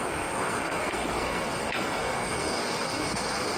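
Steady rainforest background hiss, with a high insect drone, typical of cicadas or crickets, coming in a little past halfway and one faint click near the middle.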